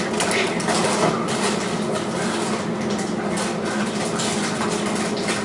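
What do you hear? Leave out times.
Plastic cereal-bag liner crinkling and crackling as it is handled and cut open with scissors.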